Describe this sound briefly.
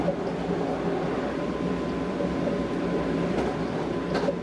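Toei 5300 series electric train running at speed, heard from inside a passenger car.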